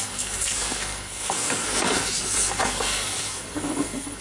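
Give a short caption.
Handling noise from gloved hands moving a small drill motor and a soldering iron on a wooden bench.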